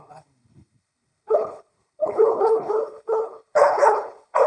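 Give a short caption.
Saint Bernard dogs barking: a couple of spaced single barks.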